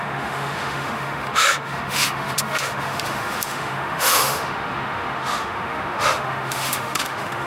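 A person's breath: several short, loud huffs over a steady low hum, with a few sharp clicks.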